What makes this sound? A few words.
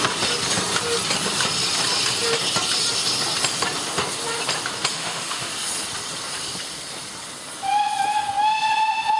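steam locomotive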